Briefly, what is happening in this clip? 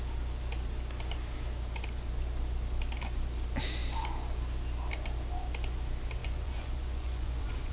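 Computer keyboard typing and mouse clicks: scattered single clicks, a few at a time, over a steady low hum.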